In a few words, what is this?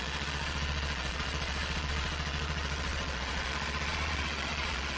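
motorcycle engine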